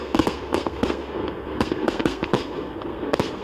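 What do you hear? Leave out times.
Aerial fireworks shells bursting.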